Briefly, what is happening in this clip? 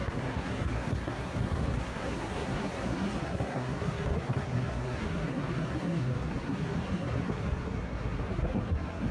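Steady loud wind rush buffeting the microphone, mixed with road rumble, while riding a motor scooter at about 50 km/h.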